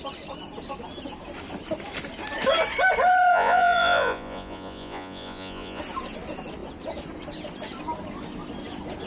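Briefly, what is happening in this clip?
Índio roosters crowing.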